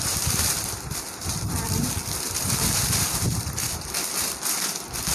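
Rustling and rubbing noise close to the microphone, in irregular low bursts with a steady hiss over them.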